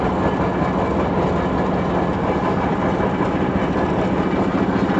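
Feed mixer truck's engine running steadily, a constant low hum.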